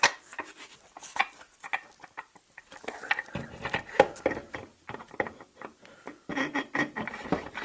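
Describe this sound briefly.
Overdrive housing of a 48RE automatic transmission being set down over guide pins onto the main case.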